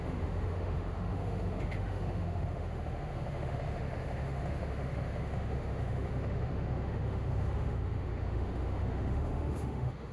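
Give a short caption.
Diesel engine of an MAN TGS 8x8 trial truck working hard off-road, running loud and heavy.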